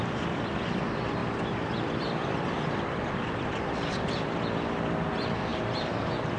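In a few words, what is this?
ambient noise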